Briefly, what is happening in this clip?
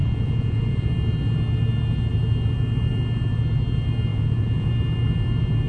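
John Deere combine harvester running while its header cuts wheat, heard from inside the cab.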